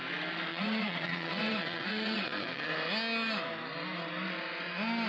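Nitro RC car engines revving in quick, repeated throttle blips, about two a second, with the pitch rising and falling on each one, over a steady drone.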